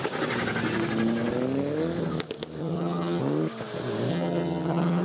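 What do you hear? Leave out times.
Mitsubishi Lancer Evolution rally car's turbocharged four-cylinder engine revving hard as it accelerates past, its pitch climbing and dropping back with each gear change, heard over several passes.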